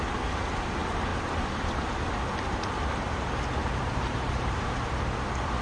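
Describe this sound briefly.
Steady rushing of a fast-flowing river, with a low rumble underneath.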